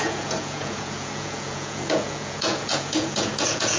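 A perforated steel ladle stirring in an aluminium cooking pot, scraping and knocking against the metal, with a run of quick clinks in the second half.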